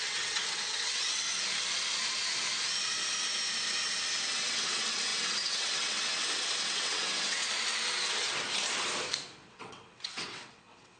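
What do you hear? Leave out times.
Handheld power drill boring through sheet metal, with a high whine whose pitch wanders.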